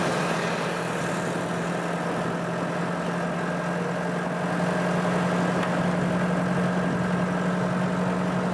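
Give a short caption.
Isuzu Elf-based songthaew truck-bus's engine running steadily with a low, even hum, heard from the wooden passenger bed in the back.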